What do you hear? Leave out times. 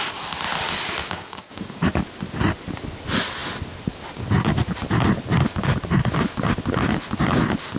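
Ballpoint pen writing on paper in quick, short scratching strokes, close to the microphone.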